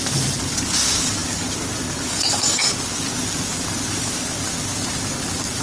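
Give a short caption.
Curry simmering in a stainless steel wok.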